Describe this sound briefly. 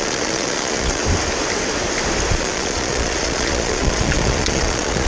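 Rushing river water with wind buffeting the microphone in gusts.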